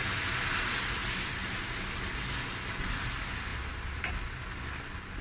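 Steak mince sizzling in a hot stainless-steel pan just after a cup of water has gone in, the sizzle slowly dying down as it is stirred with a wooden spoon. One light tap about four seconds in.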